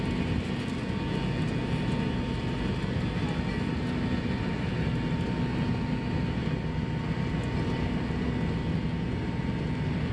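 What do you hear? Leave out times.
Cabin sound of a McDonnell Douglas MD-88 on its takeoff roll: the rear-mounted Pratt & Whitney JT8D turbofans running at takeoff thrust, a loud steady roar with a few steady whining tones over it, as the jet accelerates down the runway to liftoff.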